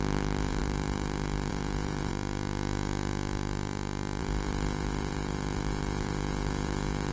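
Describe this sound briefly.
Steady faint hum and hiss with no distinct sound events and no rise in level.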